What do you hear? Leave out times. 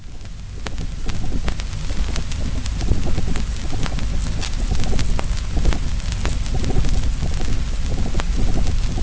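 Steady recording noise with no speech: a constant high-pitched whine over a low rumble and hum, with faint scattered clicks. It starts abruptly out of dead silence.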